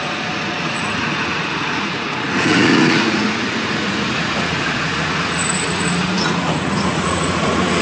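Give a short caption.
Tow truck's engine running as it reverses slowly, towing a sedan on its wheel lift, swelling in loudness a few times.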